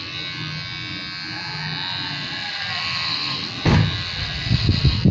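Electric hair clippers buzzing steadily as they cut hair. About three and a half seconds in, a sharp click, then loud, irregular low rumbling.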